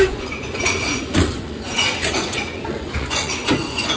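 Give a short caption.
Dishes and cutlery clinking and clattering irregularly, with scattered sharp knocks.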